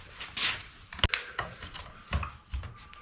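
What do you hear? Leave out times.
Irregular knocks, clicks and rubbing from a Stihl MS462 chainsaw powerhead being handled and turned on a wooden workbench while its lower anti-vibration suspension bushing is worked into place.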